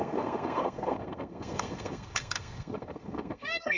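A high-pitched wavering cry that rises and falls, heard near the end, after a few sharp clicks or knocks, with windy noise in the first second.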